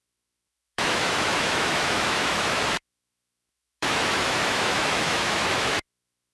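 Two bursts of steady hiss-like static, each about two seconds long, that switch on and off abruptly with dead silence between them: audio noise from a blank stretch of home videotape while the player shows its blue no-signal screen.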